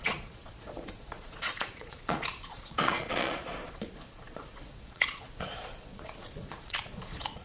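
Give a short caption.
A person chewing food close to the microphone, with many short sharp mouth clicks and smacks throughout.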